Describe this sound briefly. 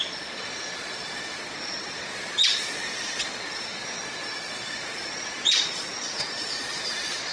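Atlantic royal flycatcher calling.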